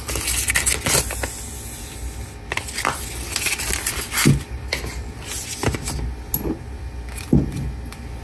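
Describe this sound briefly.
Hands peeling a wide washi tape from its roll and rustling paper on a desk, with several sharp knocks as items are set down.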